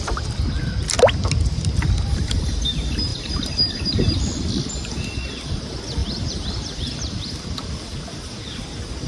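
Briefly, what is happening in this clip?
Lake water lapping and sloshing against a plastic kayak hull, with a low wind rumble.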